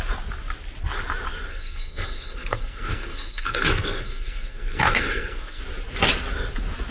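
Slow footsteps, about one step a second, with a few short bird chirps in the middle.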